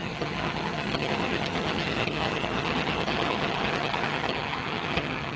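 A small engine running steadily, with a few faint knocks.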